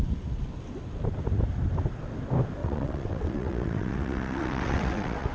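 Wind buffeting the microphone of a camera on a moving bicycle, a steady low rumble. An oncoming car's noise swells and passes about four and a half seconds in.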